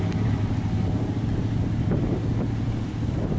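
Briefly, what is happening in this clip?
Thunderstorm wind gusting across the microphone: a loud, steady rushing rumble.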